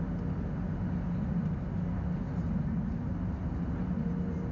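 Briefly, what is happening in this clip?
Cabin noise of a Boeing 737-800 landing, heard from a window seat over the wing: a steady rumble of the engines and airflow on short final.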